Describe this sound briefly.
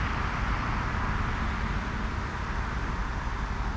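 Highway traffic passing, a steady hiss of tyres and engines that swells as each vehicle goes by. The loudest pass.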